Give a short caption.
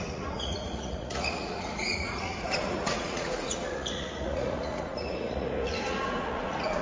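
Doubles match play in a racket sport: a string of sharp hits and footfalls echoing around an indoor hall.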